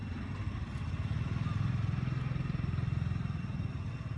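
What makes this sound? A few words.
vehicle engine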